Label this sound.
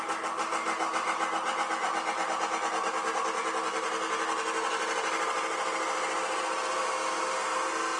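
car stereo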